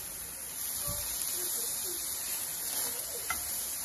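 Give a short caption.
Chicken pieces sizzling steadily as they fry in a cast-iron skillet, with a few sharp clicks of metal tongs against the pan as the pieces are turned.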